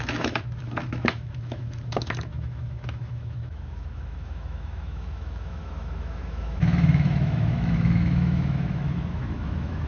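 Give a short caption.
Small hard objects clinking and rattling onto a desk as a cloth tote bag is emptied.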